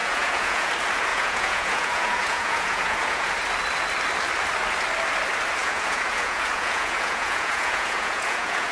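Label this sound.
crowd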